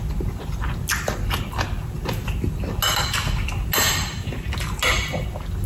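Soft chewing, with a metal spoon scraping and clinking against a plate of shrimp and grits in a few short clicks. The sharpest clink comes about four seconds in.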